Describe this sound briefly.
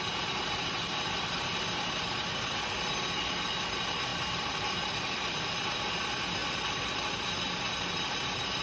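Metal lathe running steadily with a constant motor and gear whine while the tool cuts a dish into the crown of a spinning aluminium piston.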